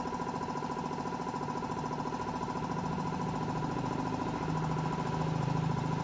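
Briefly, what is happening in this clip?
Electric sanding machine running steadily with sandpaper on a plastic motorcycle side cover, smoothing down a plastic-welded repair, a fast even buzz with a steady high hum.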